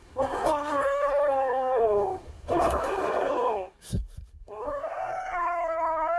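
Grey kitten yowling and hissing while it clutches a plush toy that a hand is reaching for: a long rough cry falling in pitch at its end, a hiss, then a second long drawn-out yowl, the possessive warning of a cat guarding its toy.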